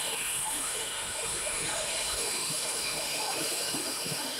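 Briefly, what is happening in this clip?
Atten ST862D hot air rework station blowing air from its nozzle onto a circuit board: a steady hiss.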